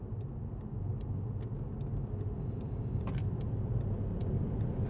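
Car engine and tyre noise heard from inside the cabin while driving, a steady low hum and road rumble that grows gradually louder as the car pulls away from the turn.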